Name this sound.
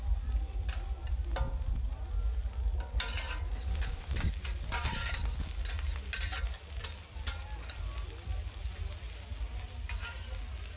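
frying food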